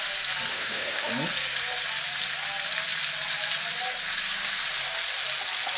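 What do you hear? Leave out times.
Snapper pieces and vegetables sizzling steadily in a frying pan as chopped scallion, onion and thyme are tipped in.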